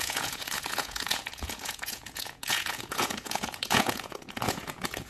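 A Topps Platinum trading card pack's foil wrapper being torn open and peeled back by hand: continuous crinkling and crackling of the wrapper, stopping just before the end.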